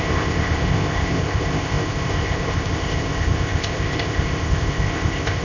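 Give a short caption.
Steady low rumble with a constant machine hum in a small room, like an air conditioner or fan running.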